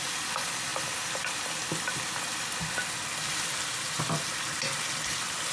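Beef, onion and freshly added diced tomatoes sizzling steadily in a frying pan, stirred with a wooden spatula that taps and scrapes against the pan several times.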